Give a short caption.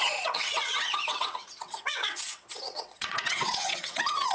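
People laughing in repeated bouts, with a little speech mixed in.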